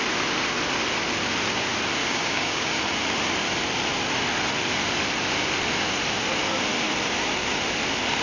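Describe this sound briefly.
Waterfall.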